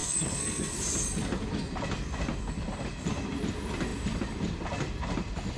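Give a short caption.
Freight train wagons rolling past: a loud, steady rumble with the clatter of wheels over rail joints and short high squeals from the wheels at times.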